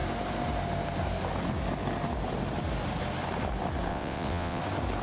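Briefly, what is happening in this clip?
A CFMoto side-by-side UTV's engine running steadily, with a wavering whine, as it wades through shallow river water, its oversized tires splashing water all around.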